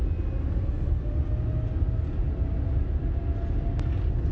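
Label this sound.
airliner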